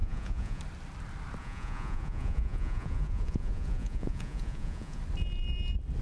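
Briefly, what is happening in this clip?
Storm wind buffeting the microphone in a heavy, uneven low rumble, with scattered sharp ticks.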